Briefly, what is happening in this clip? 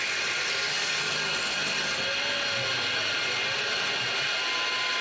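PM-727M CNC mill cutting aluminium: a loud, steady whine and hiss.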